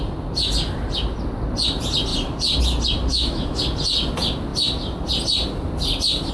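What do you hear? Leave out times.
Small birds chirping.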